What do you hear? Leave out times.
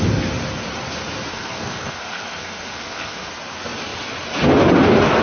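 Steady rain with thunder.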